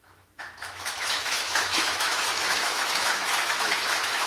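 Congregation applauding, starting suddenly under half a second in and holding steady.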